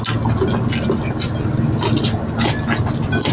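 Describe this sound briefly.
Close-miked eating: wet chewing and mouth sounds with scattered small clicks.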